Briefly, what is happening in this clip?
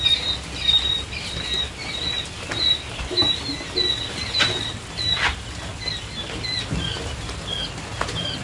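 Day-old quail chicks peeping in a brooder.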